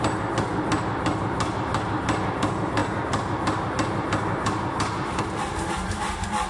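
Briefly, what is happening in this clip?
Power hammer running, with a fast, even knocking rhythm that carries on throughout.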